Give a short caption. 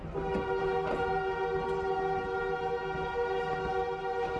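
Train horn sounding two long blasts as the train rolls slowly through people and goods on the track.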